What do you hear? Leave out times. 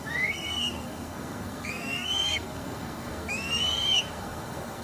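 Osprey calling.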